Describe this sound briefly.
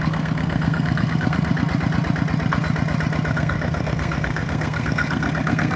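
Kubota RT120 walking tractor's single-cylinder diesel engine running steadily with rapid, even firing pulses.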